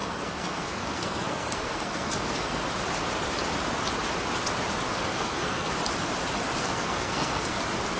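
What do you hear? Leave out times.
Steady rain falling.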